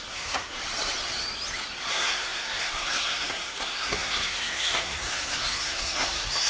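Electric off-road RC buggies racing on a dirt track: a continuous mix of motor and gear whine, rising and falling as they accelerate and brake, over tyre noise. Near the end one whine clearly sweeps up and back down.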